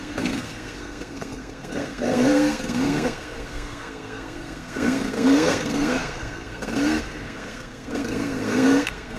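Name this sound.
dirt bike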